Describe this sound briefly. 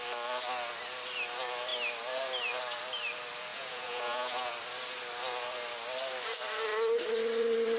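Honeybees buzzing close by, the hum wavering in pitch and swelling as bees pass.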